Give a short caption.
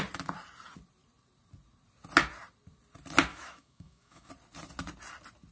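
Knife slicing a peeled onion on a bamboo cutting board.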